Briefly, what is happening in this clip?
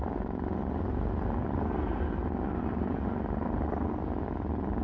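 A domestic cat purring faintly and steadily.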